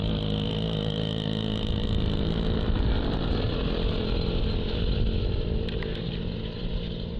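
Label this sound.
moped engine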